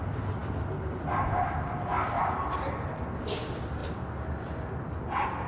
Cra., Bogotá, Colombia - Little Crowded Atmosphere - Bogota Street
You will hear: dogs, people walking, people talking, various types of vehicles, car, motorcycles, light wind, dog, ambulance siren, reverb of park.
Región Andina, Colombia, 12 May 2021, 19:15